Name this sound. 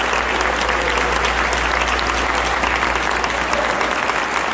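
applause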